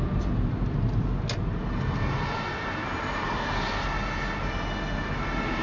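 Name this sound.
siren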